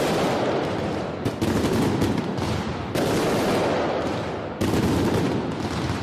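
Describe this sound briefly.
Fireworks barrage.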